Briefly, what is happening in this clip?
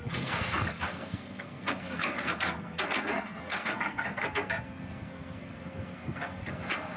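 XCMG XE215C hydraulic excavator's diesel engine running steadily with a steady whine, while its steel bucket digs into and dumps gravel, giving several bursts of rattling, scraping stones.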